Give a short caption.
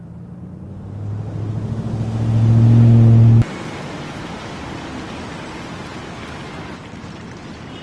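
A run of outdoor recordings joined by hard cuts. First an engine runs, its pitch stepping up and down repeatedly.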